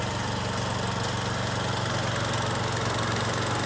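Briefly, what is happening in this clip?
Single-cylinder Lifan petrol engine of a Vezdekos TS 1000 walk-behind brush mower running steadily under load as the mower cuts through tall, rough grass.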